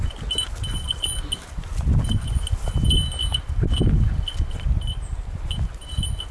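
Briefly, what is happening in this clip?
Small bell on a hunting dog's collar tinkling in short, irregular rings as the dog moves through the brush.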